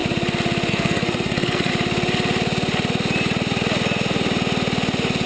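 Small youth snowmobile's engine running steadily at low speed, with a rapid, even firing beat.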